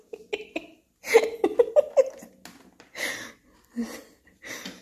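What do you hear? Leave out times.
A person laughing and giggling in quick runs of short bursts.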